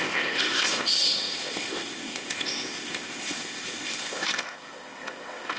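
Steady outdoor background noise with a few sharp clicks and a brief high squeak about half a second in; the sound cuts off suddenly at the very end.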